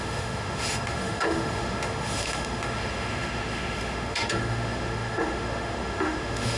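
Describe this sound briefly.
Metal clanking and clinking as a new catalytic converter's steel pipe is handled and fitted up against the car's exhaust. It starts with a loud clatter that briefly rings.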